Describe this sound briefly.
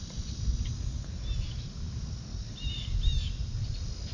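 Wind rumbling on the microphone, with several short, high bird chirps scattered through it.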